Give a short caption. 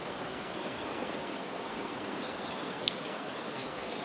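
Woodland ambience.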